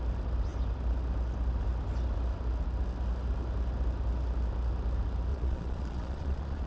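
Vehicle engine idling, a steady low rumble heard from inside the cab.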